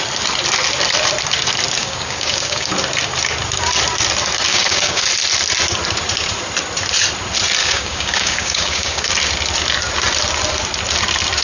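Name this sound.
plastic bag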